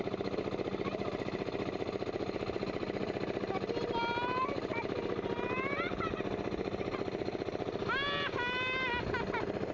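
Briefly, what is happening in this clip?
A fishing boat's engine running steadily at a constant pace.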